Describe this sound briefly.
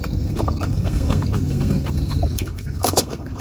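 Close-miked chewing of pani puri: crisp puri shells filled with spiced water being bitten and chewed, with many small wet mouth clicks.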